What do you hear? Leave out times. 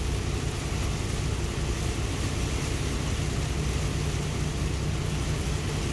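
Steady drone of a car driving at highway speed in a heavy downpour, heard inside the cabin: low road and engine rumble under a constant hiss of rain on the car.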